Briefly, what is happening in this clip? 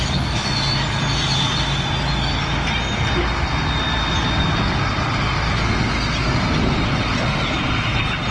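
A vehicle running steadily along a road: continuous engine and road rumble with a constant thin high whine.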